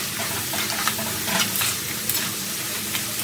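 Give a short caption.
Potato strips deep-frying in hot oil in a metal wok with a steady sizzle.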